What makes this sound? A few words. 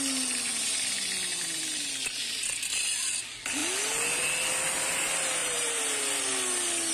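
angle grinder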